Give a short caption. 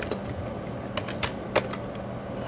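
Computer keyboard being typed on: scattered single keystrokes and short runs of sharp key clicks, over a faint steady hum.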